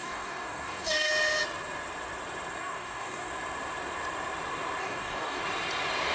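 ET2 electric multiple unit approaching the station gives one short horn blast about a second in, as a warning to a man crossing the tracks in front of it. Towards the end, the noise of the oncoming train on the rails grows louder.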